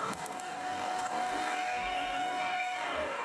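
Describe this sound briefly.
Benchtop milling machine drilling a hole into a mild steel block, a steady whir of spindle motor and cutting.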